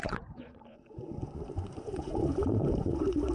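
Camera splashing at the sea surface, then muffled underwater sound: a low rumble with a wavering drone that builds from about halfway in.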